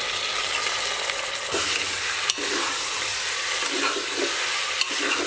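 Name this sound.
frying food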